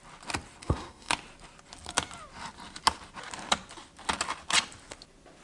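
Fillet knife cutting a crappie fillet free along the backbone on a plastic cutting board: a string of sharp, irregular clicks and knocks as the blade works through the bones and taps the board, stopping about four and a half seconds in.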